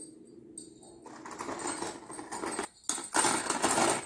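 Bangles jangling and clinking against one another and the sides of a plastic tub as small hands rummage through them. The rattling is quiet at first and grows busier and louder over the second half.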